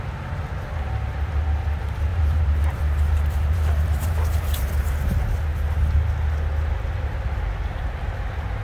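Footfalls of a person and a large dog trotting on grass, over a low rumble on the microphone that is heaviest in the middle.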